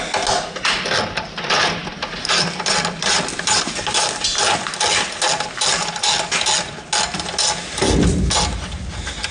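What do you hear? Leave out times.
Socket ratchet wrench clicking in quick strokes while loosening a truck battery terminal nut.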